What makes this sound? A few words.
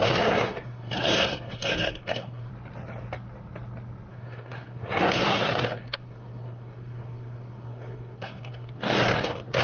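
toy train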